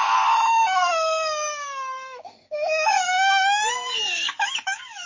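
Toddler crying hard in a tantrum, demanding something to eat: three long high-pitched wails with short gasps between them, the first and last falling in pitch.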